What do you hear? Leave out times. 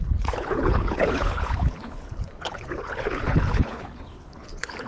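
Gear being handled aboard a plastic kayak: irregular scrapes, rustles and knocks as a fishing rod is moved and the lid of a foam minnow bucket is opened and handled.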